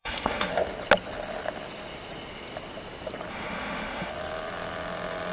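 Underwater sound picked up by a spearfisher's camera: a few clicks and one sharp knock about half a second in, then a steady hum with a faint tone underneath.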